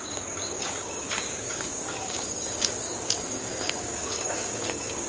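A steady high-pitched insect drone, with boots stepping on a dirt road about twice a second.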